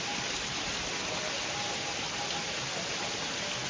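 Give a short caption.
Thousands of hybrid magur catfish splashing and churning at the water surface of a crowded feeding tank, a steady, even splashing hiss.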